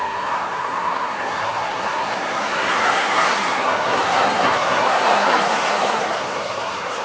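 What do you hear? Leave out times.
Road traffic passing.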